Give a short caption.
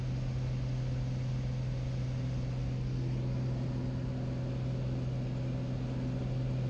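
Single-engine propeller plane's piston engine and propeller droning steadily, heard from inside the cabin during takeoff and climb-out.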